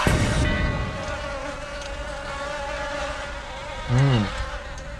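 A mouthful of chow mein noodles slurped in and chewed. About four seconds in there is a short, low, falling "mmm" of enjoyment. A steady high-pitched buzz runs underneath.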